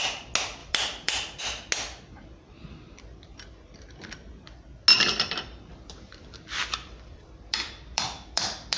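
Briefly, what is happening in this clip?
Small hammer tapping around a brass 50 BMG shell casing with a steel ball bearing stuck in its mouth.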